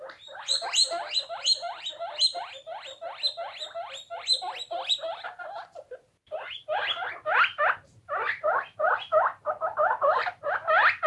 Squeaking Guinea Pigs
Squeaking sounds of guinea pigs
guinea, pig, pigs, sound, squeak, squeaking, squeal, squealing